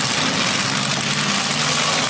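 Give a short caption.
Several demolition-derby car engines idling and revving together, their pitch rising and falling as the cars manoeuvre.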